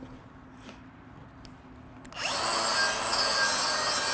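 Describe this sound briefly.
Shielded metal arc (stick) welding with a 7018 electrode, crackling and sputtering steadily during a weave fill pass.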